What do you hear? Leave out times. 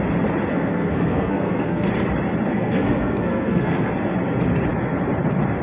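Tarumi Railway Hi-Mo 330 diesel railcar heard from inside the passenger cabin while under way: a steady drone of its diesel engine mixed with wheel-on-rail running noise.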